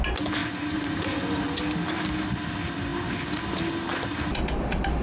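Handling noise: a scatter of small clicks and taps as a hard plastic cap and the aluminium and copper parts of a spot-welder electrode holder are fitted together by hand.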